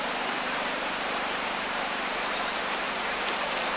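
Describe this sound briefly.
Steady, even rush of splashing water.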